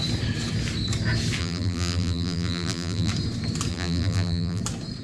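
Light scattered clicks and taps from a Harbor Freight sheet-metal brake being worked against a heavy-gauge steel sheet that is too thick for it to bend, over a low steady hum and a faint high whine. The sound fades out near the end.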